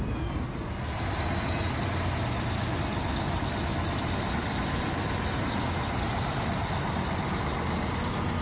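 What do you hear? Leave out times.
Large diesel engine of heavy farm machinery running steadily.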